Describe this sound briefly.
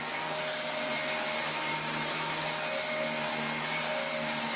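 Dyson DC24 upright vacuum cleaner running steadily with a constant whine, sucking porridge oats up off a carpet.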